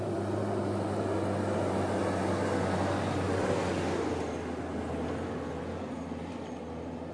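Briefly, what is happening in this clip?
JCB 3DX backhoe loader's diesel engine running loud and steady.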